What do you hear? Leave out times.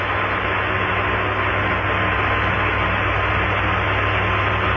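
Steady radio hiss from an open Apollo 11 air-to-ground voice channel with nobody talking, over a constant faint tone and a low hum.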